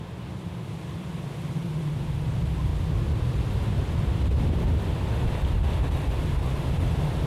Sound effects > Natural elements and explosions
Wind howling over Reservoir No 2
Storm Henk recorded at the Walthamstow Wetlands reservoirs in January 2024. 57mph wind gusts over large open expanses of water in north east London. Mono recording with a Zoom H5 with a Rode NTG-1. Basic deadcat wind protection, with the microphone pointed away from the wind, shielded by my body. Limited processing including some mild compression of wind distortion; slight boost to LF and HF; normalised to -1dB.
field-recording, storm, water, weather, wind